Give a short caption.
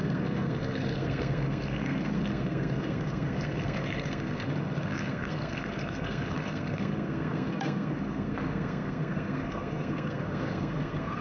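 Water pouring in a steady stream from a plastic jug into a stainless-steel bowl of fish pieces.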